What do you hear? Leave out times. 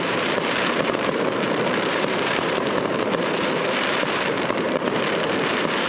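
Fireworks display: a dense, continuous barrage of aerial shells bursting, blurring into a steady rumble with many sharp cracks and crackles throughout.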